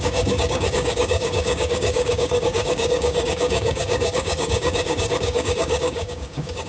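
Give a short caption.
Fresh ginger being grated by hand on a grater.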